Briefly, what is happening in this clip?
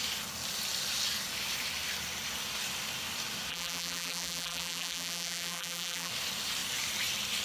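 Cut beef sizzling as it fries in spice paste in a nonstick wok: a steady frying hiss, with light scrapes of a silicone spatula stirring it.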